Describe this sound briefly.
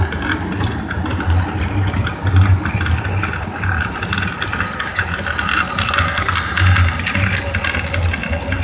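Plarail battery-powered toy train running around a plastic track loop: a steady motor-and-gear whir with clicks and rattle from the wheels on the track, swelling louder and softer several times as the train comes close and moves away.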